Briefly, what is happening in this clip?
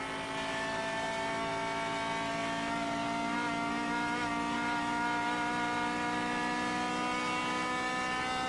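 Honda Civic VTi's 1.6-litre VTEC four-cylinder engine heard from inside the cabin, pulling hard with its pitch climbing slowly through each gear.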